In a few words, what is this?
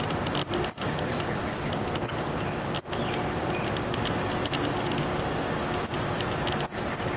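northern cardinal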